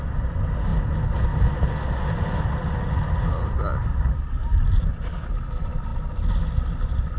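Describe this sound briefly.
Outboard motor running steadily at cruising speed, pushing a small open boat across the sea.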